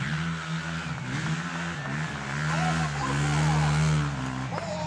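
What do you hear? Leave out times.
A sport quad bike's engine revving up and down again and again as the ATV spins and throws up sand.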